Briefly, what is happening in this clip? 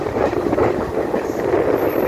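Train running along the track: a steady rumble of wheels on rail, with a few sharp clicks over rail joints.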